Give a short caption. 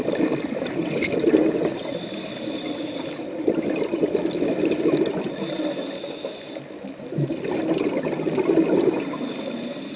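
A scuba diver's own regulator breathing, heard underwater.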